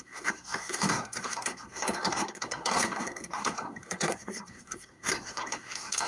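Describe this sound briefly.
Irregular clicks, taps and rustling from hands handling the cable harnesses and plastic connectors inside an opened Xerox WorkCentre 5855 copier.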